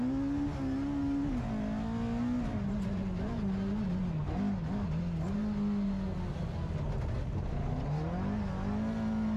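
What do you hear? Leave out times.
Mark II Ford Escort rally car's 2.5-litre Cosworth YB four-cylinder engine, heard from inside the cabin, driven hard on track.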